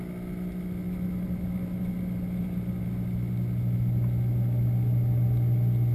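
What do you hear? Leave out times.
Steady low electric hum of an aquarium pump, heard underwater through the water of a saltwater reef tank.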